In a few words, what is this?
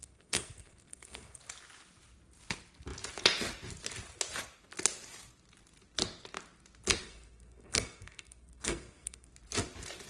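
slime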